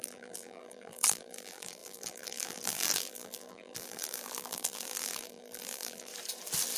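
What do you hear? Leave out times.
Clear plastic shrink wrap being torn and peeled off a cardboard puzzle box.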